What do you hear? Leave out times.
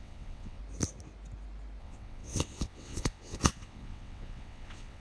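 Futsal ball and shoes knocking on a hard tiled floor: a few scattered sharp taps.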